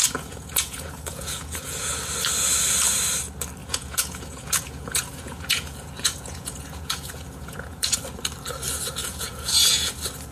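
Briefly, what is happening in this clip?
Close-miked eating: chewing and crunching mouth sounds, with irregular sharp clicks of chopsticks against bowls and plastic food trays.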